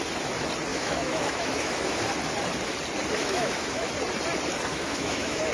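Steady rush of a fast floodwater current, with faint voices of people around.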